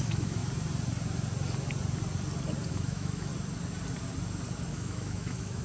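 A steady low hum like a motor running, with a few faint ticks and one sharp click near the end.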